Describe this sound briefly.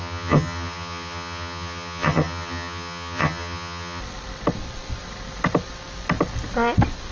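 Computer mouse clicking.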